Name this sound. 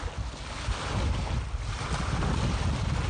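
waves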